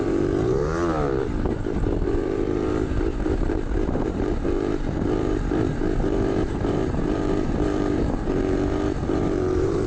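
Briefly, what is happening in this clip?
Honda Monkey minibike fitted with a 72cc single-cylinder four-stroke engine being ridden, its engine note rising and falling again and again as the throttle is opened and eased.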